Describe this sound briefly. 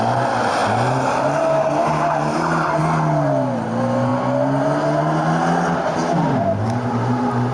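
Rally-prepared Moskvich 412's four-cylinder engine revving hard, its pitch climbing and falling again and again as it shifts through the gears, in several passes cut together.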